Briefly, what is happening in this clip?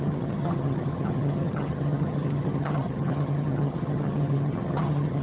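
Indesit IDC8T3 condenser tumble dryer running: a steady low motor hum with irregular light clicks and knocks from the tumbling drum.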